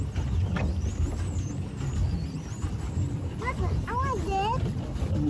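Low, steady rumble of wind on the microphone and water around a small plastic boat out on a lake, with a brief high-pitched voice calling about three and a half seconds in.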